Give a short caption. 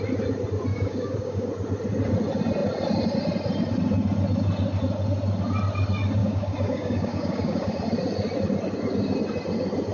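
Khoya making machine running: a steady hum and rumble from its motor-driven scraper stirring milk in the stainless steel pan.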